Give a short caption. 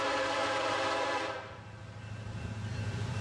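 BNSF EMD SD70ACe diesel locomotive leading a coal train sounds its multi-note horn for a grade crossing in the standard long, long, short, long pattern.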